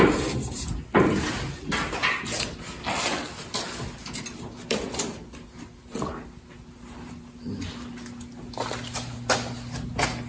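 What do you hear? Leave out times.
Scattered light clicks and knocks of handling around a car's cab and engine bay.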